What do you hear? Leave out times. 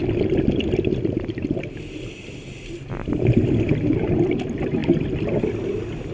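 Scuba regulator breathing underwater.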